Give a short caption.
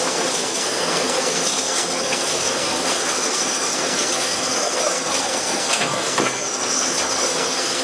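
Underground mine hoist machinery running steadily: a continuous loud mechanical rattle and hum with a thin high metallic whine over it.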